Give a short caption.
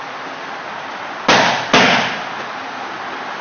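Strikes smacking a hand-held Muay Thai strike shield.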